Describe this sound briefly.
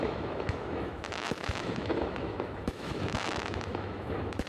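Aerial firework shells bursting in a rapid, irregular series of sharp bangs and pops.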